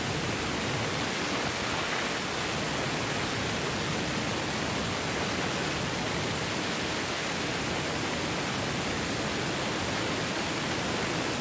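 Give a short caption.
Steady rush of wind over the microphone at road speed, an even hiss with no distinct engine note.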